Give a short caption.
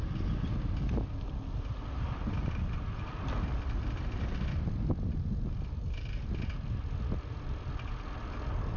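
Steady low wind rumble on the microphone while riding a bicycle along a paved road, with a few brief sharp knocks.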